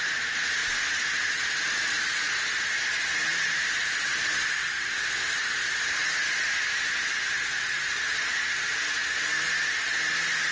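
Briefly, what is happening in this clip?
Snowmobile engine running at a steady, moderate speed while riding, heard close up, with a loud steady high whine and wind and track noise over it. The engine pitch wavers only slightly, with no hard revving.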